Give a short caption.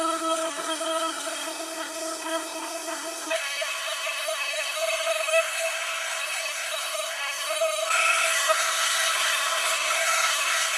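CNC milling machine's spindle running steadily with an end mill cutting an aluminium plate: a steady whine over a cutting hiss. The pitch and tone shift abruptly several times.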